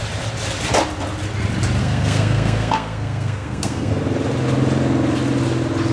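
A motor vehicle engine hums steadily from about one and a half seconds in until near the end, with a few sharp metal clinks of tongs and a serving spoon against stainless steel food trays.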